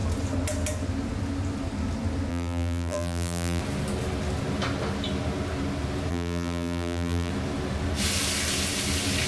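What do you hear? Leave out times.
Steady low kitchen hum with a few light clinks.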